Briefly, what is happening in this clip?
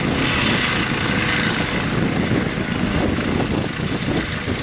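Eurocopter EC135 helicopter hovering low and starting to move off. Its twin turbine engines give a steady whine over the continuous beat of the main rotor and the ducted Fenestron tail rotor.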